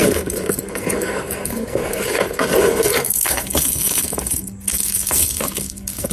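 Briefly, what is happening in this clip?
Costume jewelry clinking and jangling as hands sort through a box of mixed jewelry pieces.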